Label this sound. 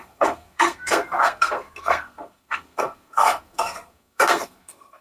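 spatula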